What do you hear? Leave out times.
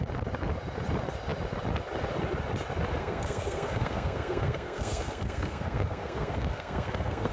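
Diesel-hauled commuter train running alongside at speed.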